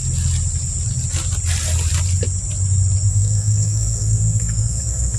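Steady, high-pitched buzzing drone of insects such as crickets or cicadas, with a low steady rumble underneath.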